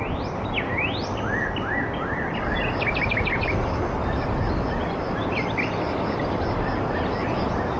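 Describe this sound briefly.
Small birds chirping outdoors, with short upward-sweeping calls repeated in quick runs, over a steady background hiss.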